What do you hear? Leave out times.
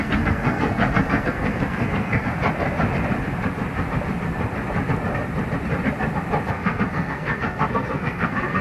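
LMS Royal Scot class three-cylinder 4-6-0 steam locomotive 6100 Royal Scot working hard with a train, its exhaust beats coming in a rapid, even rhythm.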